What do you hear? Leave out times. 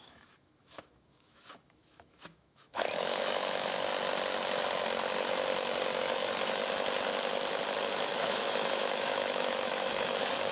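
Electric drill with a core bit boring through a wall for an air-conditioner pipe, running loud and steady with a constant whine. A few knocks and clicks come first as the bit is set in the hole.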